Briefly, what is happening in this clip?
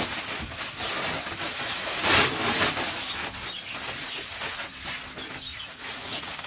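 Woven plastic sacks rustling and flapping as they are handled, shaken open and folded.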